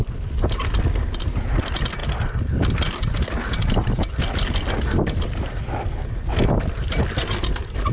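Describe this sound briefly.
Downhill mountain bike ridden fast over rough trail: heavy wind buffeting the microphone over a constant clatter of the bike and tyres on dirt, with many sharp knocks from bumps.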